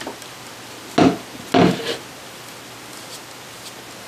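Two short, loud knocks about half a second apart, over quiet room tone.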